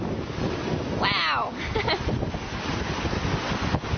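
Strong wind buffeting the microphone over rough, breaking seas rushing past a sailing yacht, with the wind gusting around 40 knots. A short falling pitched sound comes about a second in.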